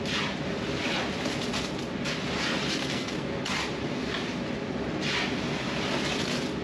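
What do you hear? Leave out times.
Wet concrete scraped out of a tipped wheelbarrow and worked into a floor trench with a hand trowel: irregular rough scraping and sliding sounds.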